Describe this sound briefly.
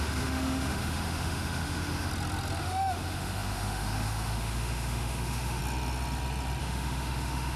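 Tractor diesel engines running hard under load as a New Holland 3630 strains to pull a stuck John Deere 5210 free, its rear tyres spinning in loose soil.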